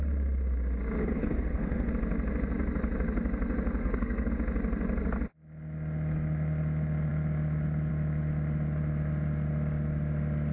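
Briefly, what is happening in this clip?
Single-cylinder BMW G650GS motorcycle engine running under way, heard from an onboard camera with road and wind rush.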